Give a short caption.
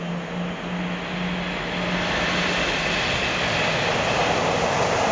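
A Class 47 diesel locomotive and its test coaches pass close by, with engine noise and wheels clattering over the rail joints. The sound dies down to a steady diesel engine hum as the train draws away.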